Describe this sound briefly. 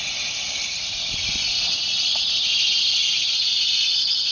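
A steady high-pitched hiss that fades up and grows louder, with no clear rhythm or pitch.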